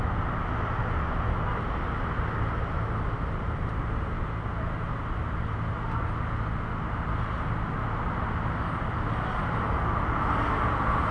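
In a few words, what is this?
traffic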